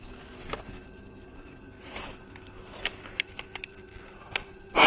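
Scattered footsteps and small handling clicks on a concrete stairway, over a faint steady hum. Near the end, a sudden loud hiss of noise.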